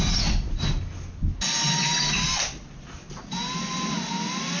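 Cordless DeWalt drill running in bursts as it bores holes in drywall for wall anchors. It is loudest at the start, stops for about a second around three seconds in, then starts again with a rising whine.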